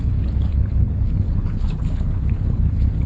鹽埕區沙地里, Kaohsiung City - In the dock
In the dock